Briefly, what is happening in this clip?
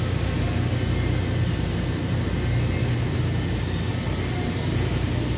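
Steady din of flux-cored arc welding.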